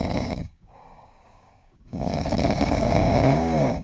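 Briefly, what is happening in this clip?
Loud snoring in a steady rhythm.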